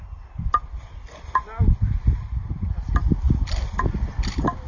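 A golf club striking a ball off the tee: a sharp crack about three and a half seconds in. Under it runs a low rumble of wind on the microphone, with a few lighter clicks.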